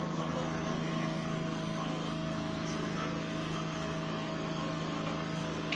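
A steady mechanical drone holding several constant tones, with a few faint ticks over it.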